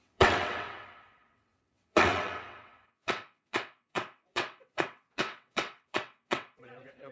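Sledgehammer striking the steel hull of an FV4005 tank: two heavy blows about half a second in and two seconds in, each ringing out for over a second, then a quick run of about nine lighter strikes, two or three a second.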